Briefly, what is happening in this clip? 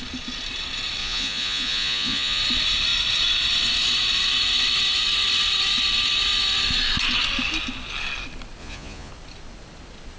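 Zipline trolley pulleys whirring along the steel cable.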